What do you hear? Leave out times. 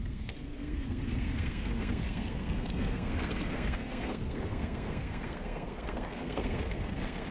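Mountain bike rolling along a gravel track: tyres crunching over loose stones, the bike rattling, and wind buffeting the microphone.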